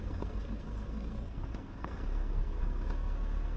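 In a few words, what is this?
tennis ball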